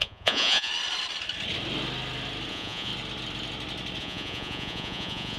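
Key-started gasoline engine of a Range Road 5032 bandsaw sawmill starting: a click, a brief crank that catches about half a second in, then the engine running steadily.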